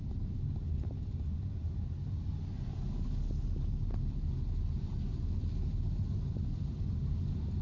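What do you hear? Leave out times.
Car driving along a road, heard from inside the car: a steady low rumble of engine, tyres and air.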